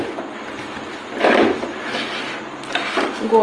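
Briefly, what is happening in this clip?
Eating by hand from steel bowls.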